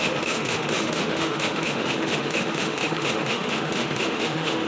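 Plastic trigger spray bottle misting water onto a wooden board, the trigger pumped rapidly in an even rhythm of about four to five squirts a second, over a faint steady hum.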